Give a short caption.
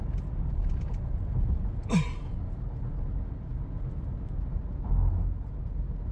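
Steady low rumble of a car's engine and tyres on the road, heard from inside the moving car's cabin.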